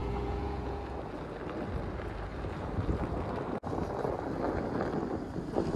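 Jeep Wrangler Rubicon's engine running with a steady hum as it climbs a snowy track; after a cut about three seconds in, wind noise rushes over the microphone as the Jeep drives on over snow.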